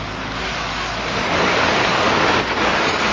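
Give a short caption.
Road traffic noise.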